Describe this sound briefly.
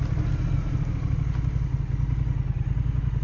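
Honda Rebel 1100's parallel-twin engine running steadily at an even pace, with no change in revs.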